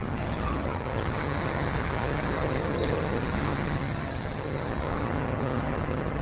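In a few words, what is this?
traffic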